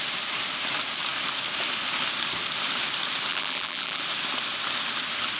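Pea-size hail falling hard on a concrete driveway: a dense, steady patter of countless small impacts.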